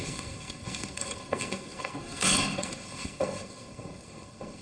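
A single sharp knock about two and a half seconds in, amid a few faint small clicks, from brushes and painting things being handled on the table.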